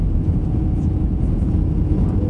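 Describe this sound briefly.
Jet airliner's engines at takeoff power heard from inside the cabin: a loud, steady low rumble with a faint hum through it, during the takeoff roll and liftoff.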